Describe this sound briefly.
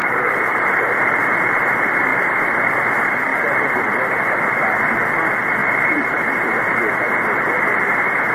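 SDRplay RSPduo receiver tuned to the 160-metre ham band at 1.930 MHz, giving loud, steady static hiss through a narrow voice filter.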